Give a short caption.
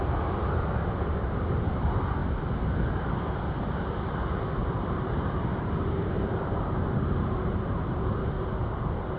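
Jet engines of a departing Singapore Airlines Boeing 777, a steady rushing noise that slowly fades.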